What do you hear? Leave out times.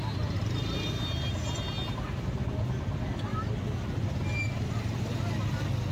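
Traffic-jam din of idling motorcycle and scooter engines, a steady low hum, with voices chattering in the background.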